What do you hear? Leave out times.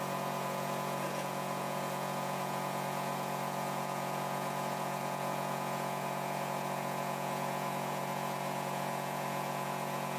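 Electric air compressor running steadily with a constant droning hum.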